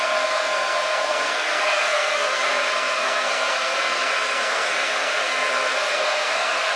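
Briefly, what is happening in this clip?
Handheld electric hair dryer running steadily, its air stream blowing wet acrylic paint across a canvas, with a thin steady whine over the rush of air.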